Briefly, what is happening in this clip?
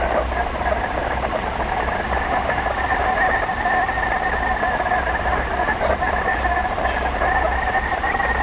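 Wind rushing steadily over a hang glider's boom-mounted action camera in flight, with a steady whistle running above the rush.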